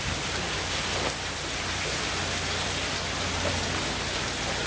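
Water pouring and splashing steadily from the chain of pots of a bullock-driven Persian wheel as it lifts water from a well, much of it spilling back down the shaft.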